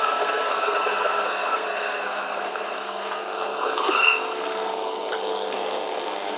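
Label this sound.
coffee grinder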